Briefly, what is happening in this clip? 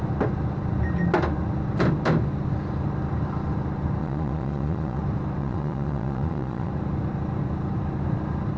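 Alfa Romeo 147 JTD turbodiesel engine running at a steady engine speed, with no revving.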